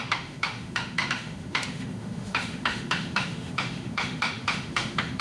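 Chalk writing on a blackboard: a quick, irregular run of sharp taps and clicks, several a second, as each stroke of chalk strikes the board, over a steady low hum.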